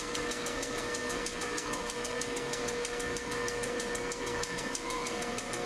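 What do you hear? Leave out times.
1906 Hendey lathe running on its flat-belt drive from an overhead countershaft: a steady mechanical whine with a fast, even ticking.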